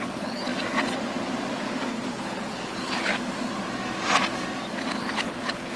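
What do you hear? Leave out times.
A JCB backhoe loader's diesel engine running steadily under load as the backhoe arm digs and lifts soil, with scattered clanks from the bucket and linkage.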